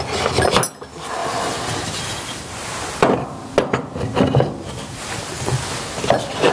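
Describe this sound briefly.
Repeated wooden knocks and light metal clinks from tools being handled on a wooden workbench, among them a wooden block of router and drill bits being set down, its steel bits rattling.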